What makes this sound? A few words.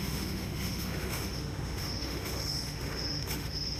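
cricket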